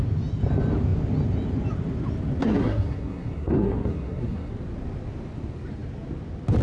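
Aerial firework shells bursting with loud booms: two close together in the middle and one near the end, each followed by a long rolling echo.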